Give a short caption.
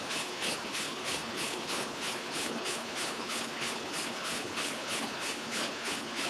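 Van de Wiele VTR33 carpet weaving machine running at speed: a loud, steady mechanical clatter of rapid, evenly spaced beats as the loom weaves.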